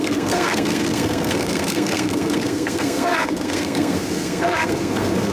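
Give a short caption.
Inside a car's cabin in heavy rain.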